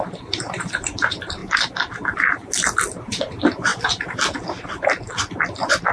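Close-miked chewing of a mouthful of rice eaten by hand, with many quick, wet mouth clicks and smacks.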